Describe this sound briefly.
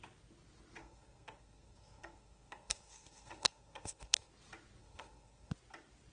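Seth Thomas long-drop regulator pendulum clock ticking faintly and evenly, its time-only movement beating a steady tick-tock.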